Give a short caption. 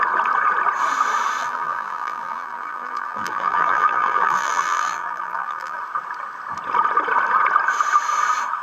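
Scuba diver breathing underwater through a regulator.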